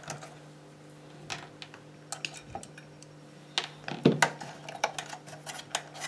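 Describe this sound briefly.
Scattered small clicks and taps of a screwdriver working screws out of a circuit board, the screws set down on the bench and the board and its metal case handled.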